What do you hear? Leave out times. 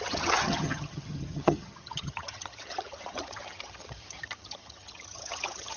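Canoe paddling: paddle strokes swishing and dripping in the water.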